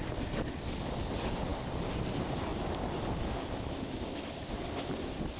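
Wind rushing over the microphone while sliding down a snow slope, a steady rumbling hiss with the scrape of riding over packed snow underneath.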